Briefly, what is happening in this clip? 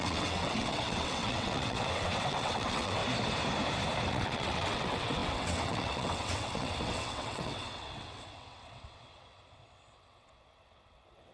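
JR EF66 electric locomotive hauling a freight train of flat container wagons past at speed.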